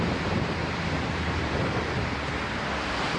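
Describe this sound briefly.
Car driving along a road.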